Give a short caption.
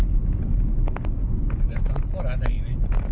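Steady low rumble of a car's tyres and engine heard from inside the cabin while cruising at highway speed on a bridge.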